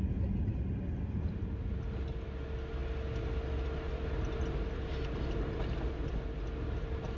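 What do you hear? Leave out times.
Steady road and engine rumble inside a Mercedes-Benz Sprinter van cruising on a highway.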